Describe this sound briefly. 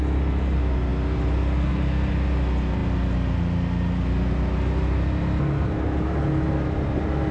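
Can-Am Maverick X3 Turbo RR side-by-side's turbocharged three-cylinder engine running steadily under way, heard on board.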